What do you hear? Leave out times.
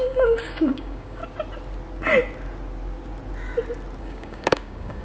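Short, soft, broken-off vocal squeaks and murmurs from a person, held back rather than spoken out.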